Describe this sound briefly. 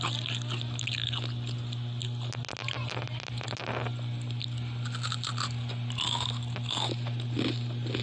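Ampaw (puffed rice cake) being bitten and chewed close to the microphone, giving irregular crisp crunches and crackles, over a steady low hum.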